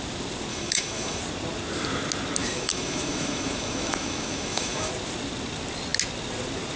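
A custom folding knife's blade being opened and closed by hand, giving a series of sharp metallic clicks as it snaps into place, the loudest about a second in, about three seconds in and near the end.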